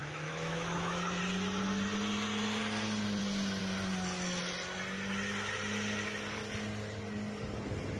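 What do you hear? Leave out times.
Classic Lada sedan's four-cylinder engine revved up sharply and held at high revs while the rear tyres spin and squeal in a burnout, its pitch swaying as the car slides.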